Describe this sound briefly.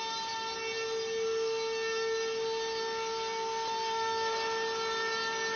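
Multi-spindle CNC router's high-speed spindle motors running with a steady high-pitched whine, with cutting noise, while slotting aluminum composite panel.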